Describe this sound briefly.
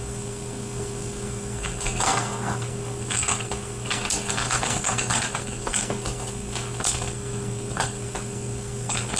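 Computer keyboard being typed on in two short runs of clicks, with a few single clicks before them, over a steady electrical hum.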